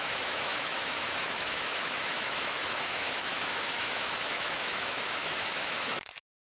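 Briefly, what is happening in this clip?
Heavy rain pouring steadily.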